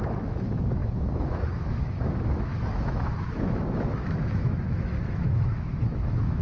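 Wind buffeting a helmet-mounted camera's microphone during a parachute canopy descent: a steady, loud, low rumble with a rushing hiss above it.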